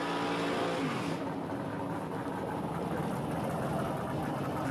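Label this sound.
car engine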